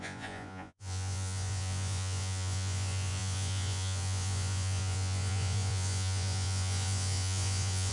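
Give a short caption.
A few light knife taps on a wooden chopping board as plums are sliced.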